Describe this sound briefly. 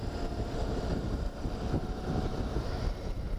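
Wind buffeting the microphone of a camera mounted on a moving motorcycle at road speed, over the steady running of the motorcycle's engine.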